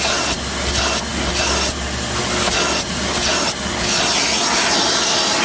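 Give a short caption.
Aqua Pro Vac hot-water carpet extractor running, its clear upholstery tool drawn over a cloth car seat: a steady vacuum hiss with rough slurping strokes as shampoo water is sucked out of the fabric. A low hum cuts in and out several times.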